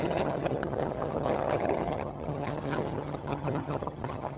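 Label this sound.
bee swarm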